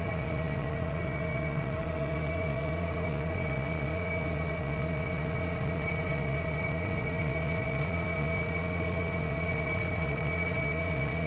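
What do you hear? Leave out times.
Mi-2 helicopter in level flight, heard from inside the passenger cabin: its twin turboshaft engines and rotors running steadily, a loud constant drone under a steady high whine.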